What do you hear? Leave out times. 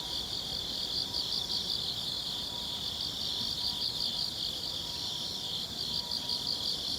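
Steady chorus of singing insects in a field: a continuous high-pitched trill with a fast, even pulsing texture, fairly faint.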